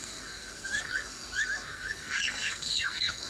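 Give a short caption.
Wild birds chirping and calling, many short calls overlapping.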